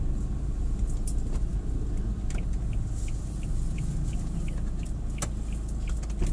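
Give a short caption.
Steady low engine and road rumble of a slowly moving vehicle, heard from on board, with scattered small clicks and rattles.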